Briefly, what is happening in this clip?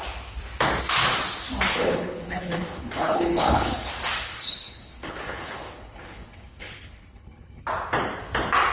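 Table tennis rallies in a doubles match: the ball clicking quickly back and forth off paddles and the table, in runs broken by short pauses between points.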